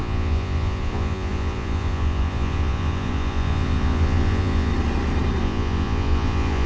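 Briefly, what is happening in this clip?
Heavy diesel engines of road-building machines running steadily.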